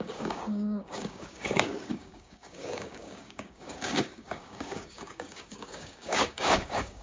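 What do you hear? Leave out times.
Cardboard box being pulled open and handled.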